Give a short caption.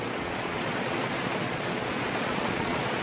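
Heavy rain falling steadily on leaves, an even hiss without let-up.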